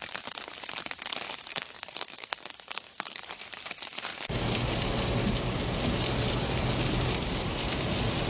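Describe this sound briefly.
Heavy rain pattering steadily on pavement.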